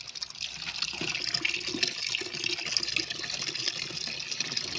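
Grape juice running out of a squeezed plastic straining bag into a plastic bucket: a steady pouring, splashing trickle.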